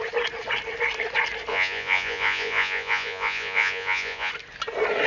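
A spatula stirring a simmering sauce in a cast-iron Dutch oven, scraping the pot in quick, rhythmic strokes. There is a louder scrape near the end.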